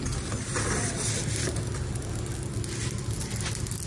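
Steady low engine drone, with faint crackling from a wood fire burning in a clay tandoor.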